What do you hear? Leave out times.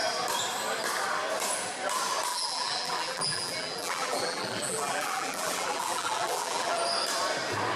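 Pickleball rallies in a large gym: sharp pops of paddles hitting a plastic ball and bounces on the hardwood floor, many times from several courts, with short sneaker squeaks and background chatter echoing in the hall.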